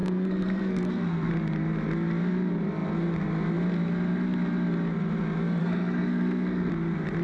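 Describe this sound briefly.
A 410 winged sprint car's methanol-fuelled V8, heard onboard at racing speed.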